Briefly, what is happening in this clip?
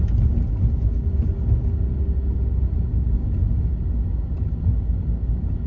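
A car driving on wet streets, heard from inside the cabin: a steady low rumble of engine and road noise.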